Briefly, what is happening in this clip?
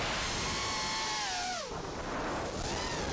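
FPV racing quadcopter's brushless motors and propellers whining, the pitch rising and falling with throttle.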